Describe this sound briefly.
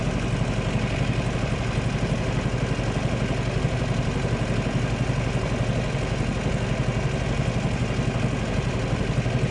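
Engine of a small tour boat running steadily while under way, a constant low hum that stays even throughout.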